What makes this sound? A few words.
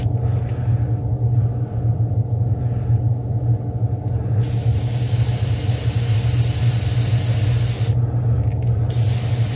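airbrush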